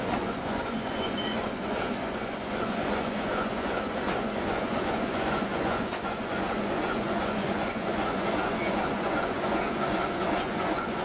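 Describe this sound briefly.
ChME3T shunting locomotive's diesel engine running as it moves passenger coaches at slow speed.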